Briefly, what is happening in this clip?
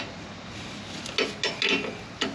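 Hand tools clinking and knocking against the metal parts of a pickup truck's front suspension: scattered sharp clinks.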